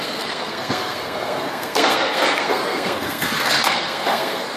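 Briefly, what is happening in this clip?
Skateboard wheels rolling over concrete ramps and bowls, with repeated clacks and thuds of boards hitting the concrete.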